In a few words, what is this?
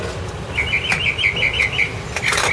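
connector clips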